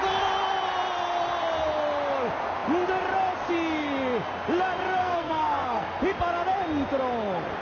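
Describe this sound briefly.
A sports commentator's goal call.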